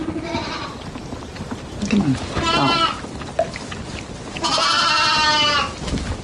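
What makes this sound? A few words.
lamb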